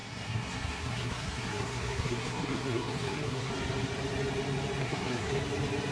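Steady rumble and hum of a metro train running, heard from inside the carriage, with a faint steady whine under the rumble.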